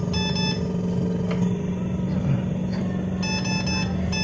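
Chirana Venar Libera ventilator alarm beeping in groups of short high tones with pauses between, over a steady low hum. On first use the ventilator goes straight into its overpressure alarm.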